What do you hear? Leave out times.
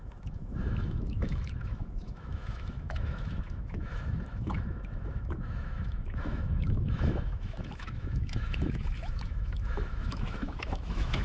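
Lake water sloshing and splashing at the side of a small boat as a muskellunge is held by the jaw in the water, with wind rumbling on the microphone.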